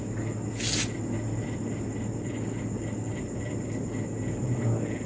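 Crickets trilling steadily as one unbroken high-pitched tone, over a constant low hum. About a second in there is one short crackle of paper adhesive backing being peeled off a small stick-on emblem letter.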